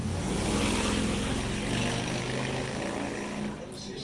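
Applause with cheering from a State of the Union audience, heard through a television's speaker. It swells up right after the end of a spoken line and eases near the end.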